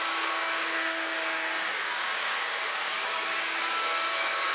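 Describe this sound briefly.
Hoover Quick Broom 2 two-speed stick vacuum running steadily with a motor whine as it is pushed over carpet.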